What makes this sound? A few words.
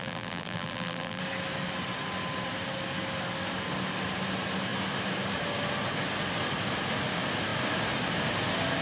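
jet engine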